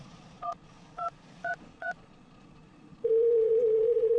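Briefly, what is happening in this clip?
Mobile phone keypad sounding seven short touch-tone (DTMF) beeps as a number is dialled.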